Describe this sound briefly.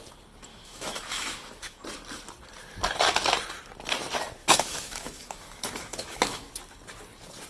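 Irregular footsteps scuffing and stepping over debris.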